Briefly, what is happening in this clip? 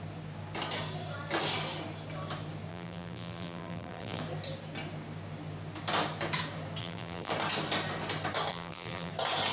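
A steel spatula scraping and knocking against a steel kadhai and a steel plate as fried vermicelli is scooped out of the pan.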